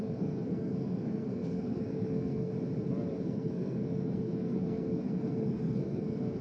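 Steady in-cabin noise of a Boeing 717 jet airliner climbing out after takeoff: the drone of its engines and rushing air, with a steady humming tone running through it.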